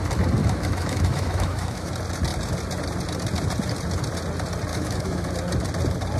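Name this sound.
engine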